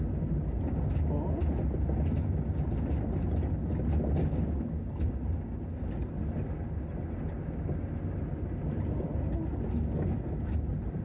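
Motor vehicle driving slowly on a bumpy dirt road, heard from inside the cab: a steady low engine and tyre rumble with a few faint rattles.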